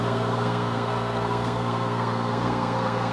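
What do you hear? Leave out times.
Lamborghini Huracán Performante's V10 cold-started on its factory exhaust after several days unused.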